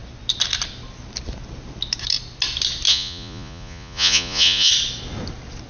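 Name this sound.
hand tools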